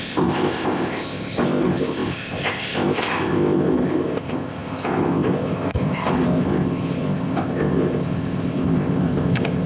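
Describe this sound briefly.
Drill press cutting into a mild-steel truck rim plate.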